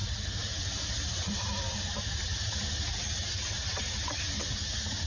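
Steady outdoor ambience: an even, high hiss of insects droning, with a few faint short clicks about three and a half to four and a half seconds in.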